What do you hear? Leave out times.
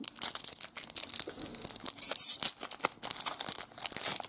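Foil wrapper of a trading card pack being torn open and crinkled by hand.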